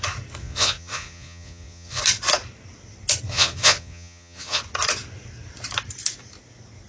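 About a dozen light, irregularly spaced clicks and taps of small craft supplies handled on a worktable.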